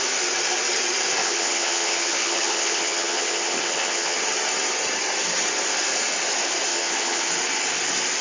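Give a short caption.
Dirt Devil Fusion robot vacuum running over a stone tile floor with a steady high whir.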